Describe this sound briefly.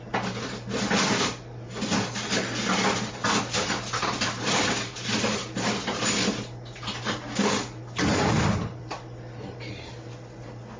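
Kitchen handling noises: a string of short knocks, clinks and rattles of dishes, pots and cupboard doors.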